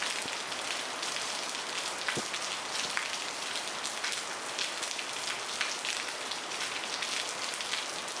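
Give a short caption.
Steady rain falling on a garden and patio, heard from a living-room window: an even, dense hiss of drops with many small splashes and ticks.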